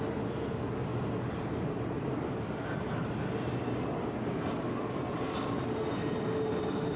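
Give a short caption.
Double-stack container cars of a freight train rolling over a steel trestle bridge, with a steady rumble of wheels on rail. Several long, high-pitched wheel squeals come and go at different pitches over it.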